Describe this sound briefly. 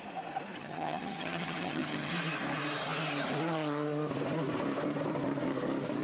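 Hyundai i20 R5 rally car, its 1.6-litre turbocharged four-cylinder engine, approaching at speed and growing louder.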